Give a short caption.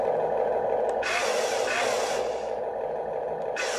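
Electric motors of a HUINA 1592 radio-controlled toy excavator whirring in short, irregular bursts. They start and stop as the boom, arm and bucket are worked from the remote.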